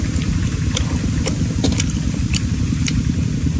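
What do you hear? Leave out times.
A man eating soup from a spoon: wet mouth clicks and chewing.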